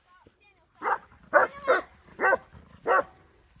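Farm dogs barking while they chase cattle, about five short barks in quick succession. A person shouts a sharp "No!" at the very end.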